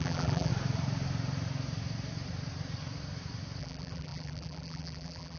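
Low droning engine of a passing vehicle, fading steadily away.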